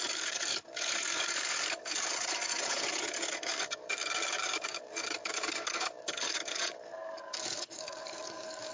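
A turning tool cutting a spinning green dogwood crotch bowl blank on a wood lathe: a loud, rough scraping hiss broken by short gaps as the tool is lifted and set back on the wood. From about seven seconds in it is quieter and steadier, with the lathe's hum showing through.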